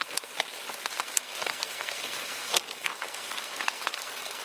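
Water trickling and splashing steadily over the rocks of a small rock waterfall, with a sharp tap a little under three seconds in.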